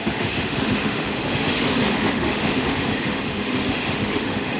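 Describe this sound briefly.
Empty flat wagons of a freight train passing close by: a steady, continuous noise of steel wheels running on the rails.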